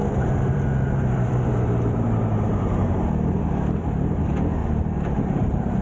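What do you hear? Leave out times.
Braaap Moto4 motorcycle engine slowing down.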